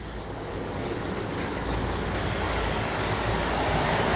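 Steady rushing of a mountain river, growing louder as the balcony door is opened onto it.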